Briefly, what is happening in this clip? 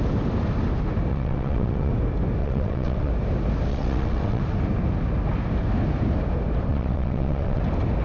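A vehicle driving steadily along an unsealed dirt road: continuous tyre, engine and wind noise, heavy in the low end, with no sudden changes.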